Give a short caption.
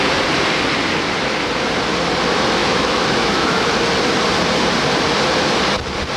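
Belanger AirCannon touch-free car wash dryer blowing: a loud, steady rush of air from its nozzles with a steady hum running underneath.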